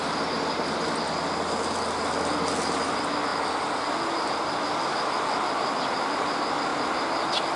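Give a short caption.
Steady rushing outdoor background noise with a faint, high, continuous trill.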